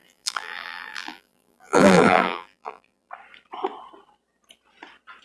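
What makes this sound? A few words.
throat clearing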